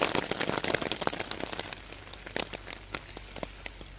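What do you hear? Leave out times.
Rain falling, with many drops tapping on a surface.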